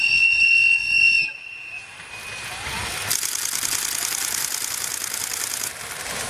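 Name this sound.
train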